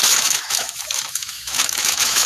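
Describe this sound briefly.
Clear plastic bag crinkling while injection-moulded plastic model-kit sprues are pulled out of it, the hard plastic parts clicking and clattering against each other and on the workbench.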